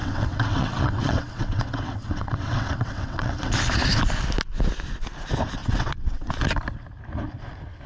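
Footsteps swishing and crackling through tall dry grass, with wind rumbling on the microphone. A few sharp clicks come about halfway through, and the rustling eases off near the end.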